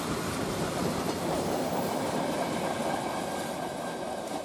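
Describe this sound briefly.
Indian Railways freight train of covered open wagons rolling past, with a steady rumble and clatter of wheels on the rails.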